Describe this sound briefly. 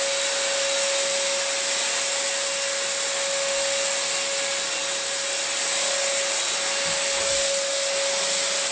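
BlitzWolf BW-AR182 cordless stick vacuum running on a carpet.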